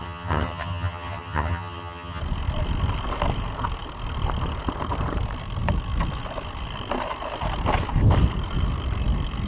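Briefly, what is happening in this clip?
Mountain bike riding down a rough dirt and rock singletrack: tyres crunching over stones and roots.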